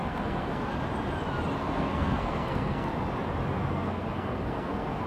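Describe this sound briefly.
Vintage chairlift running, a steady low rumble from the cable and the chair's running gear.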